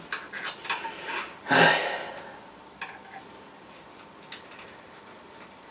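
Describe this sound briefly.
Irregular small metallic clicks and clinks of hand-wiring a metal light fitting: wire ends, terminal screws and a thin screwdriver knocking against the fixture's metal base.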